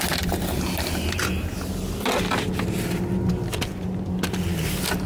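Steady low road and engine rumble inside a moving car's cabin, with several sharp clicks and knocks from the camera being handled and moved about.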